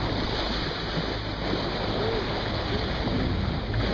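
Steady rush and splash of sea water along a moving boat's bow, with a few faint, short gliding tones in the middle.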